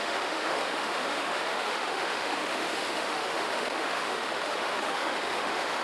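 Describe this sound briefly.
Motorcycle riding along a road, heard from a mic mounted on the bike: a steady rush of wind and road noise mixed with the engine running.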